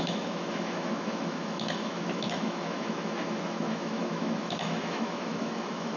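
Computer mouse clicking: about six quick double clicks at uneven intervals over a faint steady room hum.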